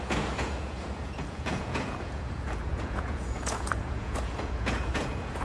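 Scattered knocks and creaks of footsteps and handling in a parked old caboose, over a steady low rumble.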